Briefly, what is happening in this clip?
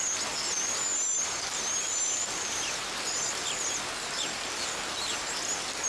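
Forest ambience: many small birds chirping high over a steady hiss.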